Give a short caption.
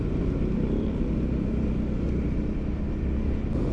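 A motorcycle riding through city traffic: its engine runs under a steady, loud low rumble of wind and road noise on the microphone.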